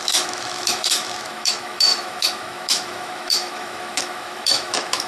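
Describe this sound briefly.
Metal Beyblade spinning tops clashing in a plastic stadium: irregular sharp clacks.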